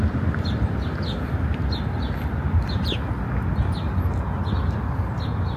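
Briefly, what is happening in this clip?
Small birds chirping, many short repeated chirps, over a steady low rumble of city traffic.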